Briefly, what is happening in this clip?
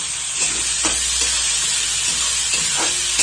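Chopped tomatoes frying in hot oil with onions in a steel kadhai.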